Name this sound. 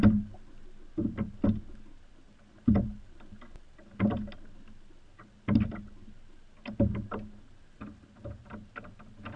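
kayak hull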